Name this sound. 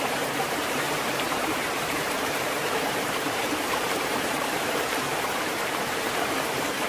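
running water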